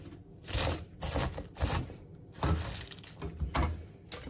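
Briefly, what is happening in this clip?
A man's brief rhythmic vocalising of about six quick pulses.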